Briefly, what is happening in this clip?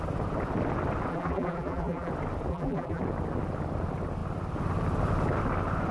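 Yamaha XV1100 Virago's air-cooled V-twin engine running under way, its note rising and falling several times as the throttle changes, with wind rushing over the microphone.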